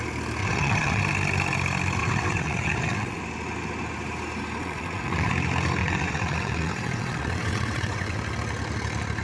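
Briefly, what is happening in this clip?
Diesel tractor engines labouring in a flooded paddy field, the engine note rising and falling several times as they pull through the mud.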